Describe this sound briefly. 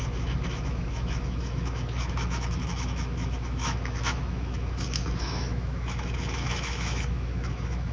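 Fine-tip ink pen scratching across paper in short, irregular bursts of strokes, over a faint steady low hum.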